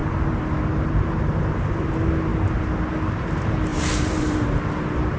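Steady low outdoor rumble, like distant road traffic, with a faint thin tone held steady through most of it. The tone is offered as the lament of a ghostly woman. A short breathy hiss comes about four seconds in.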